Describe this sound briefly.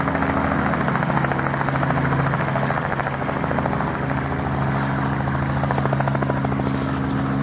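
Light helicopter approaching and landing.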